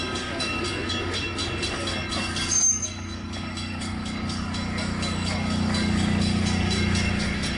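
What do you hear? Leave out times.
Passenger train rolling past on the rails: a steady rumble of wheels and cars.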